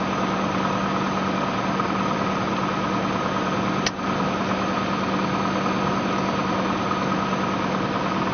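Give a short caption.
Small airplane's engine running steadily, heard from inside the cabin.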